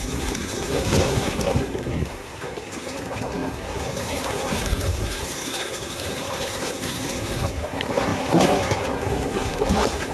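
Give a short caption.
Sea water lapping and sloshing against concrete breakwater blocks, with a few sharper slaps.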